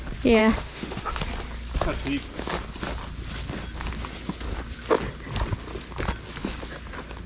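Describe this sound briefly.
Footsteps of people walking along a grassy forest trail, an irregular run of soft steps throughout.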